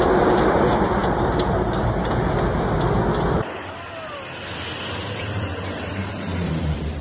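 A loud, steady noise with faint regular ticks, cut off abruptly about three and a half seconds in. Then comes the engine noise of a Canadair twin-turboprop firefighting plane flying low and dropping water, growing louder as it passes close.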